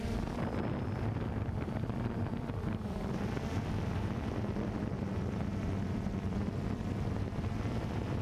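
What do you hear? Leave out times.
DJI Phantom 2 quadcopter's electric motors and propellers whining steadily while the drone sits on the grass.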